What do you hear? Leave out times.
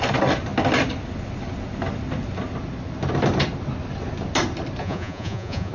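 A kitchen utensil knocking and scraping against a pan as roasted turkey wings are turned over.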